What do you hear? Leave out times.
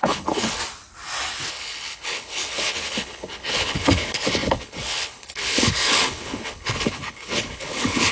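Hands working the plastic glove box of a Kia K8: rubbing and rustling with scattered small clicks and knocks as its dial-type side stoppers are turned back into their holes.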